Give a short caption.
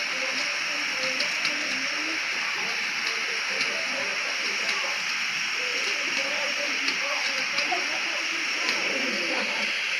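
Steady hiss of the flame from a butane soldering iron's blowtorch head, held on a thread-locked steel bolt to heat it and soften the thread lock.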